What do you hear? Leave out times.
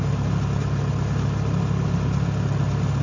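Rice combine harvester's engine running steadily, a constant low drone with steady tones and no change in pace.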